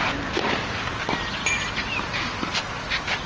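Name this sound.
tennis ball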